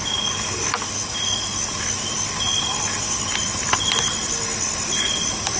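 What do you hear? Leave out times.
Night-time insect chorus: steady high-pitched trilling.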